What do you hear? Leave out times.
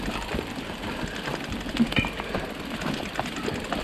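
Mountain bike ridden fast over a rough, gravelly track, with rattling and knocking from the bike and tyre noise.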